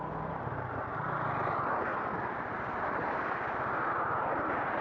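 Small single-cylinder motorcycle engine running at low speed under a steady rush of wind and highway traffic noise, which swells twice.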